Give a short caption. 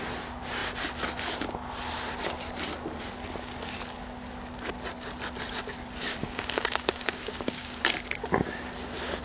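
Large knife cutting up a whole raw chicken on a wooden board: rasping slicing strokes through skin and joints, with many short sharp clicks as the blade works through the bird and knocks the board.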